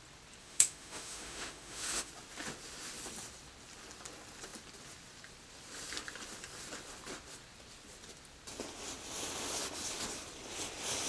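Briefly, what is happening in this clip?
Close rustling and clicking of camping gear being handled and packed away.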